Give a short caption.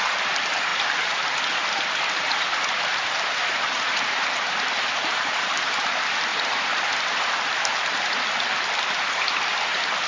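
Steady rain sound: an even hiss with faint, scattered drop ticks, unchanging throughout.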